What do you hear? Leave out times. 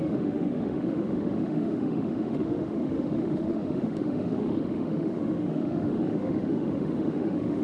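Cabin noise of a Boeing 737-700 in its climb, heard from a window seat: a steady low rush of engine and airflow noise from its CFM56-7B turbofans and the air over the fuselage, even and unbroken throughout.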